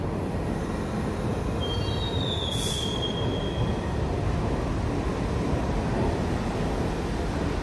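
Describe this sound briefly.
New York City subway train running through the station with a steady rumble of wheels on rails.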